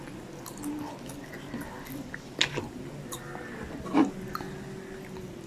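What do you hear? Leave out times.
Close-miked eating sounds: chewing and small crunches of fried popcorn chicken and cheese-sauced potato wedges, with light clicks and rustles of fingers picking at the pieces on a plate.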